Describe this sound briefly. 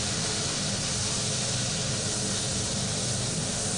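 Sauce sizzling in a hot pan.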